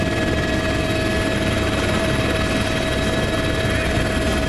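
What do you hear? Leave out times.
Light turbine helicopter running at flight power, heard from inside its cabin with the door open: a steady turbine whine over loud rotor and air noise as it lifts off and climbs.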